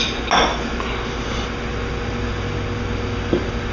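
Metal gears and clutch parts of a MerCruiser Bravo sterndrive upper unit clinking against each other and the housing as the assembly is worked out: a short clatter at the start, one sharp clink about half a second in, and a faint tick near the end.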